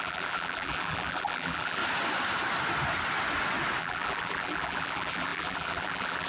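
Steady rush of water flowing in a small river. A brief, short tone sounds once about a second in.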